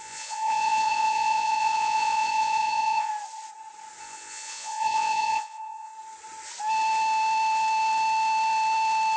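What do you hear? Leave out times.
Steam locomotive whistle with steam hissing.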